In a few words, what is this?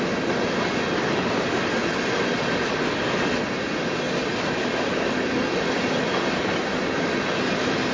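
freight train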